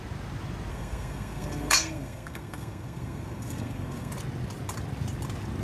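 A spoon clinking against bowls and containers as food is scooped, with one sharp ringing clink about one and a half seconds in and a few lighter taps later, over a steady low background rumble.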